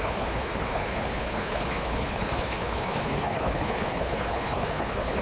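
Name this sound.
train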